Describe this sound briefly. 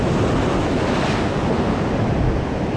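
Sea surf breaking and washing over rocks, a continuous rushing wash that surges louder a few times as waves come in, with wind buffeting the microphone.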